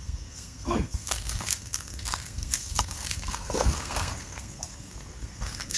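Shallow water sloshing and splashing in irregular small bursts.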